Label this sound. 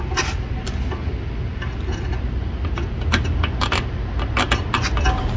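air line fitting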